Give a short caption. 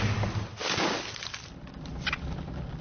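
Film soundtrack effects.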